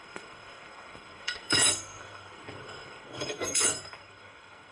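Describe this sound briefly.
Steel rod and hand tools clinking against a cast-iron milling-machine vise as they are handled and set down.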